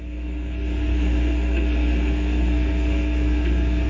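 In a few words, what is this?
machine hum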